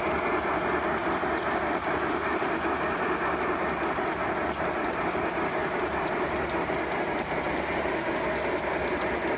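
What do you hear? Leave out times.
Large-scale model steam train running along its track.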